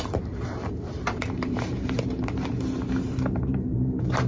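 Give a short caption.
Plastic packaging of imitation crab sticks (kanikama) being handled and torn open by hand: irregular crinkling and crackling.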